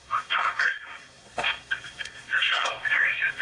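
Voices on a voicemail played back through a phone's loudspeaker, thin and telephone-narrow, with a short pause about a second in.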